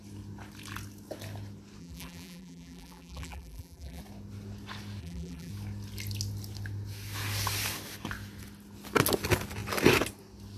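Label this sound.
mud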